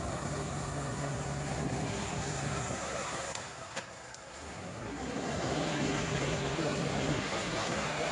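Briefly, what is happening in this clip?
Diesel engines of crawler bulldozers running steadily as they work.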